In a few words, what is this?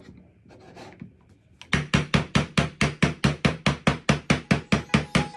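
wood strips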